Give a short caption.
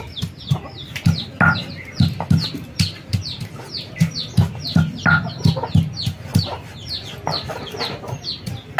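Chickens clucking now and then, loudest in a handful of short calls, over a near-continuous run of small knocks and clicks from hand food preparation: garlic crushed with a stone on a wooden board and long beans chopped with a knife.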